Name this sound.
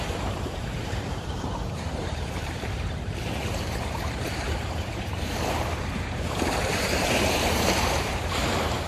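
waves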